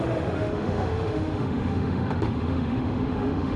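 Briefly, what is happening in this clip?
A pack of sport-class race trucks running at racing speed, their engines blending into one steady drone.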